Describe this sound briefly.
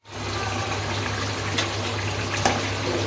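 Food sizzling as it fries in hot oil, with scattered small crackles over a steady low hum.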